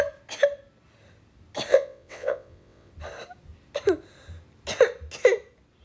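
Child coughing in a run of about eight short coughs, mostly in pairs, put on to act out a sick dog.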